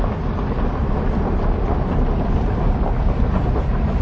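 Steady rumble of wind and road noise heard from inside a slowly moving car.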